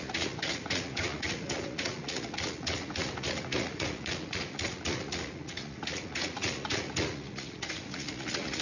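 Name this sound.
whisk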